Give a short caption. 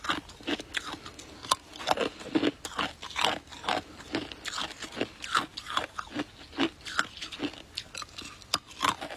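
A person biting and chewing an icicle: a dense, irregular run of sharp crunches as the hard ice breaks between the teeth.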